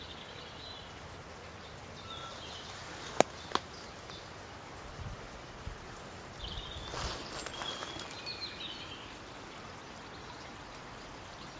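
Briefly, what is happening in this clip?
Steady outdoor background hiss with faint, scattered bird chirps.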